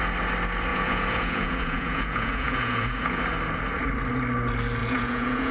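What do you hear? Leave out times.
Spec Racer Ford's four-cylinder engine heard onboard at racing speed, its pitch climbing and dropping back several times, with steady wind rush across the open cockpit.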